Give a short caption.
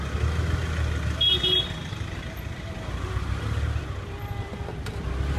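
Street traffic heard while riding along, a steady low rumble.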